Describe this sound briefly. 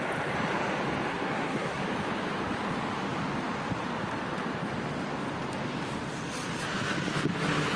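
Steady outdoor rush of wind on the microphone and water, with distant engine and traffic noise beneath.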